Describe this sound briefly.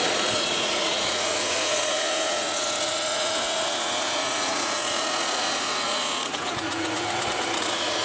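Moped engines running at speed, their pitch drifting up and down.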